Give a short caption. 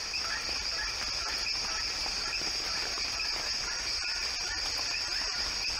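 Steady high-pitched insect chorus, like crickets trilling, with faint quick chirps repeating underneath.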